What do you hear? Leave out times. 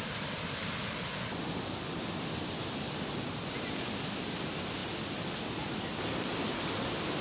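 Steady rush of a fast-flowing river over rocks.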